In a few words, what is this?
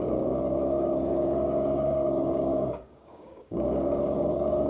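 dog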